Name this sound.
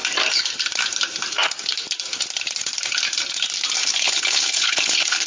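mustard seeds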